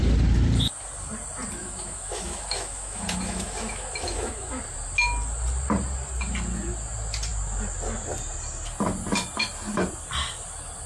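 Light clinks and knocks, a cluster of them near the end, over a steady high-pitched insect drone. A louder rushing noise cuts off suddenly about half a second in.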